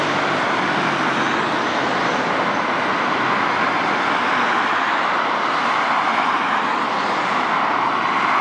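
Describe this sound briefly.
Steady road traffic noise from a busy multi-lane avenue, a continuous rush of passing cars, while a tram runs toward the microphone along its track.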